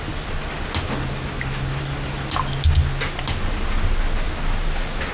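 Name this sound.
mouse click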